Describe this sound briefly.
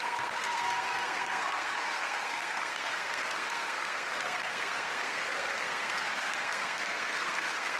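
A large audience clapping steadily.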